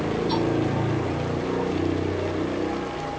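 A steady low hum that fades slightly toward the end, with a faint tick about half a second in.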